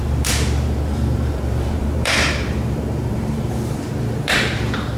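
Hands slapping together sharply three times, about two seconds apart, over a steady low room hum.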